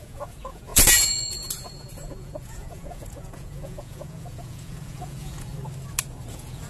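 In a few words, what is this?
air rifle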